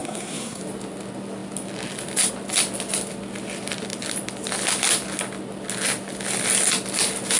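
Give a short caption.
Irregular crinkling and crackling in uneven flurries as baked starch chunks and their plastic packaging are handled and mixed together.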